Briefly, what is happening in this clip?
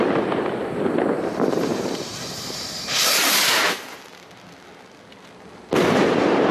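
Two firework rockets from Funke's 13 Himmelsstürmer assortment.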